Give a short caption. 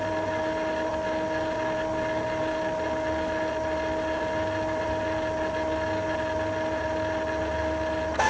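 Epson L-series ink-tank inkjet printer running a print-head cleaning cycle to clear clogged nozzles.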